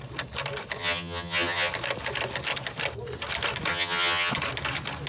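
Plastic Lego gears and the one-cylinder engine's piston of a Lego truck clicking rapidly as the mechanism is run, a fast, uneven series of sharp clicks.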